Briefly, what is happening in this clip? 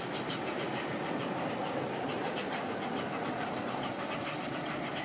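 Steam-hauled train pulling away behind Flying Scotsman.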